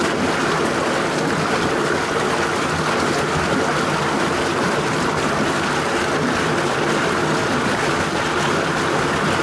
磺港溪, Taipei City, Taiwan - Hot spring water sound
9 November 2012, ~06:00